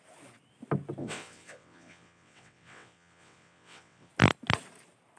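Two sharp thumps about a third of a second apart, about four seconds in, with fainter knocks and rustling about half a second in.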